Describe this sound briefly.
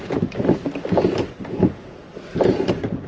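A roller fly screen and blind on a motorhome window being handled: irregular clicks, knocks and rustling as the screen is pulled and clipped.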